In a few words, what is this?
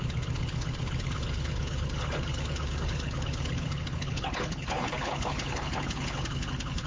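truck engine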